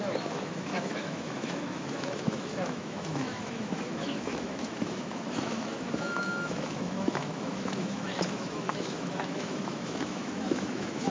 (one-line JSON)
{"title": "praha - namestirepubliky", "date": "2010-11-08 13:11:00", "description": "walking, prague sound", "latitude": "50.09", "longitude": "14.43", "altitude": "206", "timezone": "Europe/Prague"}